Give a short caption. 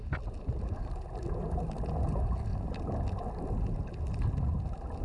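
Muffled underwater noise heard from inside a GoPro's waterproof housing: a steady low rumble and swish of water moving against the case, with a couple of faint clicks.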